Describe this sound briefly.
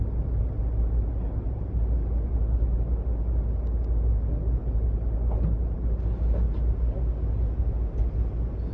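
Amtrak passenger train running, heard from inside the carriage: a steady low rumble of wheels on rails with a few faint clicks.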